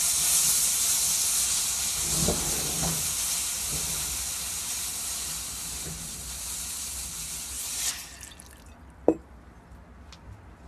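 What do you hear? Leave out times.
Homemade potassium nitrate smoke mixture burning with a loud, steady high hiss as it pours out white smoke.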